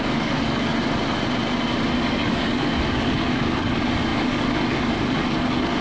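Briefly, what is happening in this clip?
Steady hum of a running liquid-cooled desktop PC's fans and water-cooling pump, with one constant mid-low tone.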